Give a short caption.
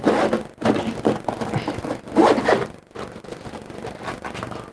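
Plastic wrapping rustles as it is pulled off a zippered hard-shell action-camera carrying case.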